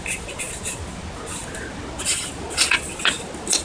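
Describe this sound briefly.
A sheet of paper being folded and creased by hand along its fold lines: faint rustling.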